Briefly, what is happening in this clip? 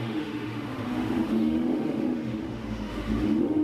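Whipple-supercharged V8 of a 2003 Mustang SVT Cobra running at low speed on light throttle as the car rolls off. Its exhaust rumble rises and falls with small changes in revs.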